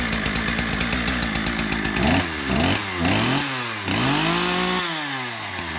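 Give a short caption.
Husqvarna 365 two-stroke chainsaw that has just started on the first pull.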